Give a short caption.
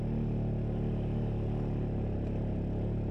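ATV engine running steadily as the quad climbs a steep, leaf-covered dirt trail.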